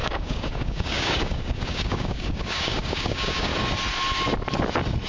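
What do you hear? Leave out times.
Wind buffeting the microphone over a Snaefell Mountain Railway electric tram moving off and rolling past, with scattered knocks from its running gear.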